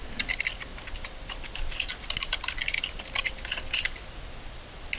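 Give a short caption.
Typing on a computer keyboard.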